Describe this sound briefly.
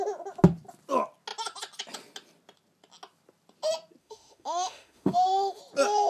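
A baby laughing in repeated bursts of high-pitched belly laughs.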